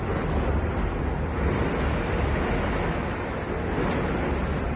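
Steady loud rushing noise with a deep rumble, from the container ship's churning propeller wash and wind on the microphone, as the ship pushes into a quay crane; no single crash stands out.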